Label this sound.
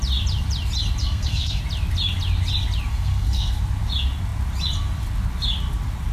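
bird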